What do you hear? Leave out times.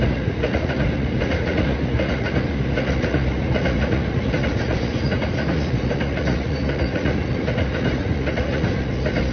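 Long freight train of open-top wagons passing close by at speed.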